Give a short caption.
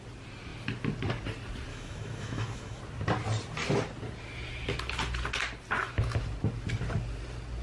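Objects handled on a desk: irregular taps, knocks and paper rustles as a stylus is set down on a tablet and a paper textbook is pulled over and opened. A steady low hum runs underneath.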